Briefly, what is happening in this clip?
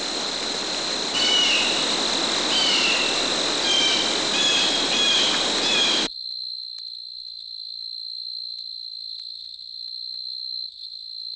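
Steady high-pitched insect trill like crickets over a hiss.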